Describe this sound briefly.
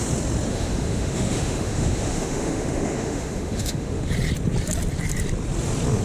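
Wind buffeting the microphone over waves washing against sea rocks, as a steady rushing noise.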